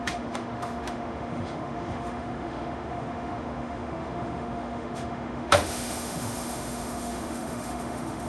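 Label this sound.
tortilla patting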